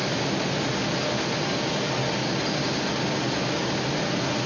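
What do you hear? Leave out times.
Steady machinery drone from a CUT 70 panel beam saw and its dust extraction running without cutting, unchanging throughout.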